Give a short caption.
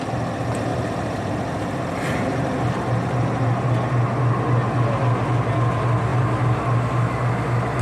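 Diesel locomotive engine idling.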